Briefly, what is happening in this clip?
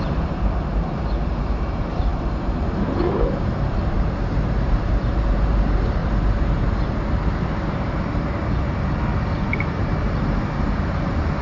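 Renfe Civia class 465 electric multiple unit approaching and pulling into the platform.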